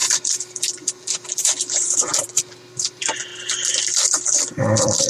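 Wrapper of a trading card pack crinkling in the hands as it is opened, a quick irregular run of sharp crackles.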